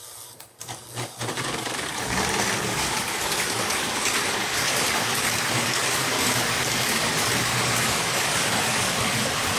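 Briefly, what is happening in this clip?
Postwar Lionel 736 Berkshire O-gauge model steam locomotives running on three-rail track: a steady mechanical rumble and rapid clatter of motors and wheels.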